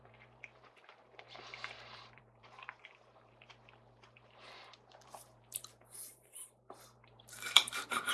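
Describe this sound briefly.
Knife and fork clinking and scraping on a plate while cutting and gathering up food.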